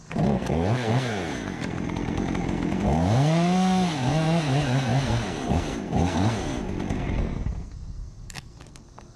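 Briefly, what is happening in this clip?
Stihl chainsaw revving.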